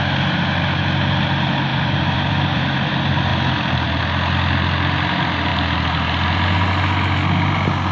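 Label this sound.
tractor engine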